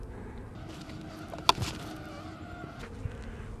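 Honey bees buzzing at an opened hive, a faint steady hum. A single sharp click sounds a little under halfway through.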